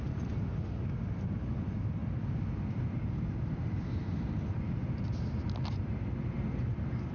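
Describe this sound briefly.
An N700A-series Shinkansen train running, heard from inside the passenger car as a steady deep rumble and hum.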